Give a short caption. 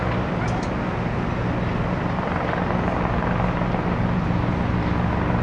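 Helicopter flying overhead.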